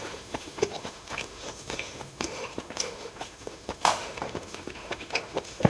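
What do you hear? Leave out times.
Close-miked eating: chewing a mouthful of grilled beef, scallop and mushroom, full of sharp wet mouth clicks and smacks.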